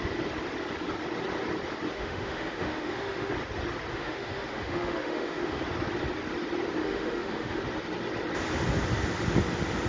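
Steady mechanical hum and rumble, like a running fan or machine, with a few soft low knocks near the end.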